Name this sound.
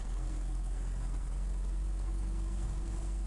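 truck engine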